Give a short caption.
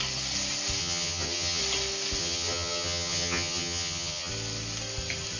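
Shallots, garlic and ginger sizzling in hot oil in a stainless steel pot, stirred with a wooden spatula that scrapes and taps against the pot.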